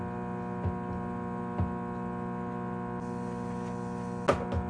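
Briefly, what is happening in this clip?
A steady electrical hum made of many tones.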